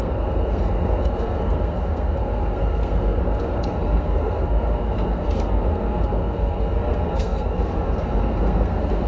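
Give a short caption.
Steady low rumble of a car's cabin while it is being driven: road and engine noise heard from inside, with a few faint clicks now and then.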